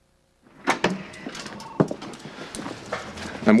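A short silence, then a few sharp clicks and knocks over rustling as a brown paper takeout bag is carried in and handled. A man starts speaking near the end.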